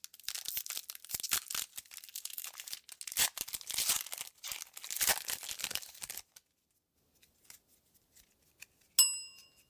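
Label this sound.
card pack wrapper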